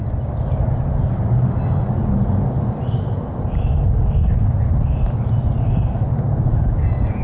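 Steady high-pitched insect chorus, like crickets, over a low rumbling noise.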